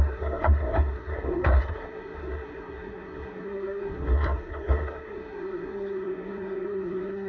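Ponsse Elk forwarder running steadily with its hydraulic crane working. A series of wooden knocks and clunks comes as the grapple sets logs down on the truck's load, loudest about a second in, with another few about four seconds in. The machine's pitch shifts slightly near the end as the crane load changes.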